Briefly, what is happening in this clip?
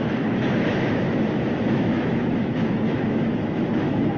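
Passenger train running across a steel truss rail bridge, heard from inside a coach at an open window: a loud steady rumble with the clickety-clack of wheels over rail joints.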